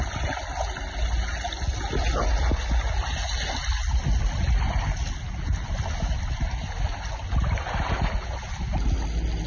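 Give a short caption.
Water rushing and splashing along the hull of a Neris folding kayak under sail, with wind buffeting the microphone as a low, uneven rumble.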